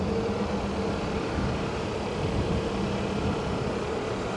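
A steady engine drone with an even low hum.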